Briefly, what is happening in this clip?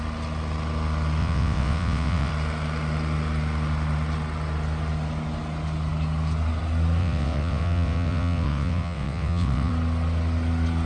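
Heavy engines running: a tanker truck's diesel engine and vintage tractor engines, the note stepping up and down in pitch as they are driven.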